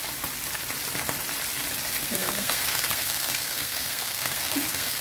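Beltfish pieces shallow-frying in hot oil in a pan: a steady sizzle with scattered small pops of spattering oil.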